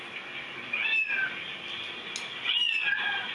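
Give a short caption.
Cats meowing repeatedly.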